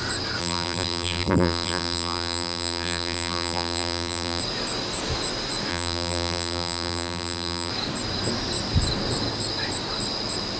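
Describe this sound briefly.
Night insects chirping in a steady, finely pulsing high drone, with a few scattered sharp clicks and knocks.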